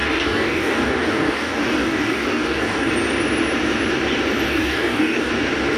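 Steady road and traffic noise heard from inside a moving car, a low, even rumble.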